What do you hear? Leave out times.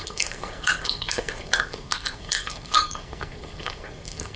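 Hubba Bubba bubble gum being chewed close to the microphone.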